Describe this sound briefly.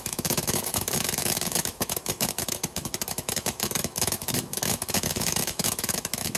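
Asda Sugar Skull firework fountain burning: a loud, continuous hissing spray of sparks thick with rapid crackles.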